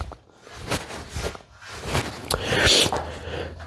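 Shoes shuffling and scuffing on a wooden floor as a boxer shifts and pivots his stance, with a louder hissing scrape about three seconds in.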